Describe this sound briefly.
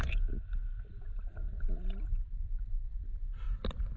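Water sloshing and gurgling picked up by a camera at and under the sea surface, over a steady low rumble and hum, with sharp knocks every so often.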